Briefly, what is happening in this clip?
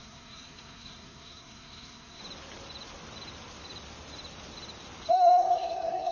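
Wolf howling.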